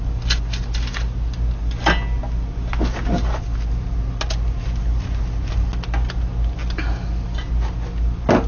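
Scattered light clicks and taps as gloved hands work a thick green copper ground wire onto the terminal of a metal-plated 50 amp welder receptacle, with one sharper click near the end, over a steady low hum.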